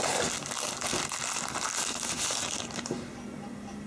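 Cardboard and plastic packaging crinkling and rustling in the hands as a phone is lifted out of its box tray, dying away to quiet room tone about two and a half seconds in.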